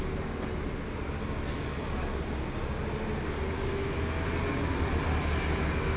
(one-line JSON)
{"title": "Fuxing St., Hualien City - walking in the Street", "date": "2013-11-05 14:48:00", "description": "Walking through in a variety ofthe mall, Binaural recordings, Zoom H4n+Rode NT4 + Soundman OKM II", "latitude": "23.98", "longitude": "121.61", "altitude": "15", "timezone": "Asia/Taipei"}